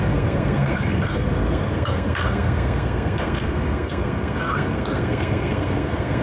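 A steel spoon scraping grated coconut out of a ceramic bowl into a stainless-steel grinder jar, with several light clinks and taps of the spoon against the bowl and jar.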